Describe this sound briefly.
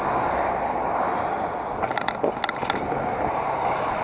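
Steady road and traffic noise heard from a recumbent trike riding along a street among cars.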